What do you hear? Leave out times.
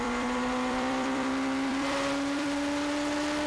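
Kawasaki Z1000's inline-four engine pulling at track speed, heard from a camera mounted on the bike.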